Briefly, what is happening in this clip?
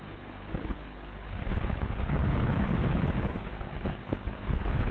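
An FPV quadcopter in flight, heard through its own low-quality onboard audio.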